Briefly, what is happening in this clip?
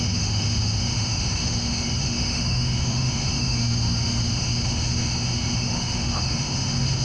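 Night-time chorus of crickets and other insects: steady high-pitched trilling with a fainter pulsing call beneath.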